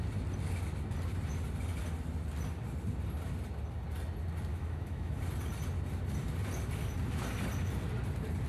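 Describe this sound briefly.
Steady low rumble of a city transit bus's engine and road noise, heard from inside the bus while it drives.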